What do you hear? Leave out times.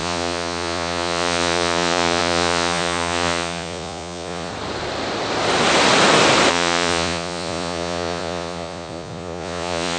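Sea surf washing up a sandy beach.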